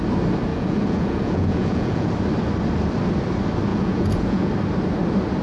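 Steady road noise of a car cruising on a highway, heard from inside the cabin: an even low rumble of tyres and engine.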